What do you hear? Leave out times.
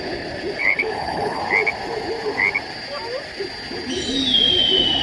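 Nature ambience of frogs croaking, a dense chorus of short low croaks mixed with quick high chirps, over steady high-pitched tones.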